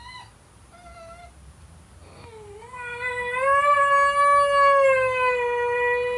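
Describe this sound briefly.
Basenji howling: a few short, wavering calls.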